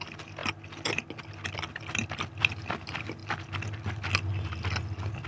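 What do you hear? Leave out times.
A person chewing a bite of chicken momo: faint, irregular wet mouth clicks and smacks, with a steady low hum underneath.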